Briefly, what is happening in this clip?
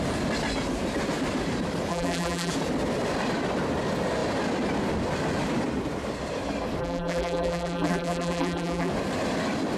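Mixed freight train of boxcars and centerbeam lumber flatcars rolling past close by at speed. A steady, loud rumble of steel wheels on rail, with repeated clicking and clattering as the wheel sets cross rail joints.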